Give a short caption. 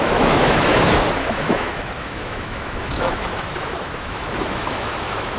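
Ocean surf washing onto a sandy shore.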